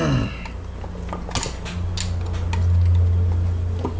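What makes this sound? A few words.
screwdriver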